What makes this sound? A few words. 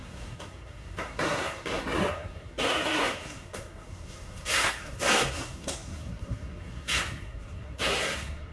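pouring oil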